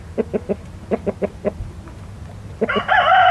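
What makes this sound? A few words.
rooster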